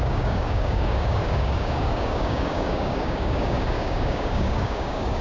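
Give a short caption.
Surf washing on a beach, mixed with wind rumbling on the microphone; an even, unbroken rush.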